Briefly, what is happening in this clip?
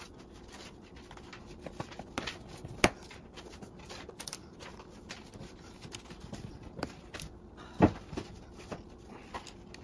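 Light handling noises from work on a Lenovo x240 laptop's keyboard and frame: scattered small clicks, taps and rustles of fingers on plastic and tape.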